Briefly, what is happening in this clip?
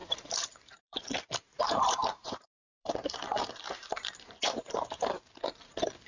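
A foil trading-card pack wrapper crinkling and tearing as it is ripped open by hand, with the cards inside rustling as they are pulled out.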